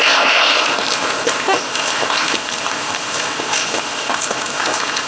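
A young porcupine chewing and gnawing a piece of fruit: faint, irregular small crunches and clicks of its teeth, with one louder, longer crunch about half a second in.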